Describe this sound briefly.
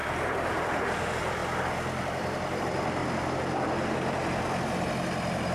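Diesel engine of a Volvo EW55 wheeled excavator running steadily while the boom and bucket are worked, its note shifting slightly now and then as the hydraulics take load.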